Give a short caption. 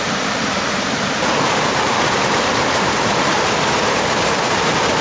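Seorak Falls cascading over rock slabs, a steady rush of water.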